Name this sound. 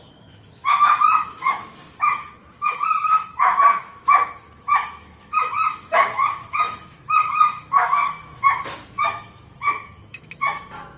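dog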